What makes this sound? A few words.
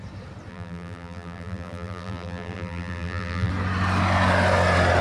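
motor vehicle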